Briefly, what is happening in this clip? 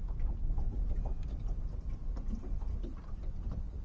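Wind rumbling on the microphone and water lapping against a small boat's hull, with scattered faint ticks.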